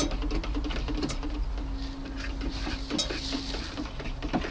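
A spoon stirring stock in a plastic measuring jug, with a few light clicks and taps, over a low steady hum that comes and goes and holds longest in the middle.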